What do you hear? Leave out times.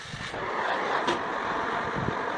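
Cutting torch hissing steadily as it cuts vent shapes out of a small metal disc.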